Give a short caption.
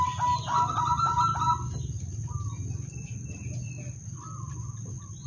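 Male zebra dove (perkutut) cooing: repeated phrases of rapid, trilling coo notes.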